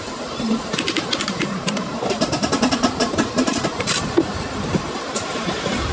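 Sharp clicks and clinks of lead-acid battery plates and cell parts being handled and pulled apart, in quick runs, with one louder knock about four and a half seconds in. Underneath runs a steady vehicle engine hum.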